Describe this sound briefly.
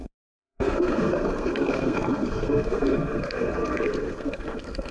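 Underwater sound picked up through an action camera's waterproof housing: muffled water movement with scattered clicks and crackles.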